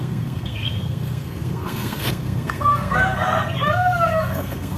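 A rooster crowing faintly: one crow of about two seconds, starting about two and a half seconds in.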